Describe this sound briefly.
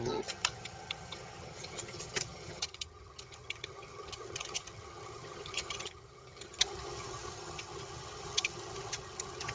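Small clicks and clinks of containers and utensils being handled on a cafe counter, over a steady machine hum.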